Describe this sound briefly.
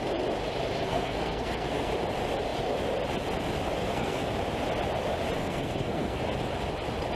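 9 hp kart engine running under load at racing speed, heard onboard as a loud, steady rumble mixed with wind rush on the microphone.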